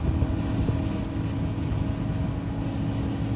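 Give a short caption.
Large farm machine running steadily through a field harvest: a continuous engine hum and mechanical rumble.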